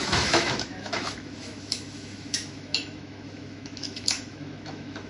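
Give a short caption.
Knocks and clicks of an HP LaserJet 1020 printer's plastic casing being handled while its side cover is worked open with a screwdriver.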